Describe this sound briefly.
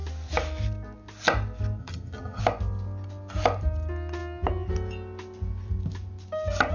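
Kitchen knife cutting raw potato into cubes on a wooden chopping board.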